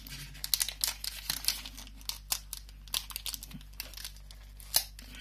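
Foil wrapper of a Pokémon booster pack crinkling and tearing as it is pulled open by hand: a run of short, sharp crackles, with a louder one about four and a half seconds in.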